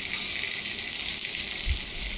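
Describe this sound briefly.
Sweetfish (ayu) sizzling on a hot teppanyaki steel griddle, a steady high hiss. Metal spatulas give occasional sharp taps and scrapes against the griddle.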